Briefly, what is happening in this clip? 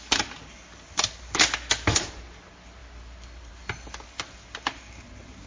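Thin plastic bottle crackling and clicking as it is gripped and worked against a heated metal tool over a steel sink to melt a hole in its base.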